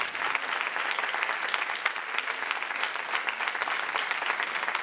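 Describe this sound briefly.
Audience applauding.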